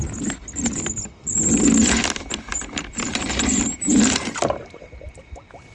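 Die-cast toy car pushed back and forth across paint-covered paper on a table, its small wheels rattling and scraping in a few long passes, then stopping about four and a half seconds in.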